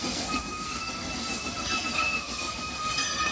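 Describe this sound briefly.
Steam train rolling past at low speed.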